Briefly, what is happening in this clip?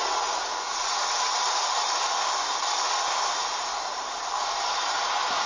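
Steady hiss of background noise that swells and fades slightly, with no distinct handling sounds standing out.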